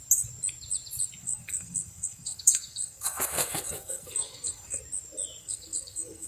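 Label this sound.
insects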